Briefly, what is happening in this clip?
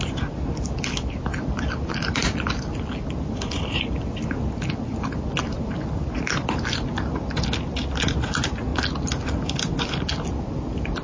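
A cat crunching and chewing dry kibble: a steady run of faint crisp crunches, with a few sharper, louder clicks.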